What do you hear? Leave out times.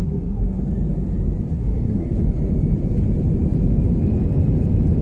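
Jet airliner's takeoff roll heard from inside the cabin: engines at takeoff power and a loud low rumble from the runway, growing louder.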